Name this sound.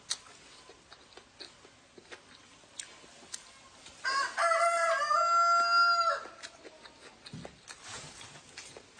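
rooster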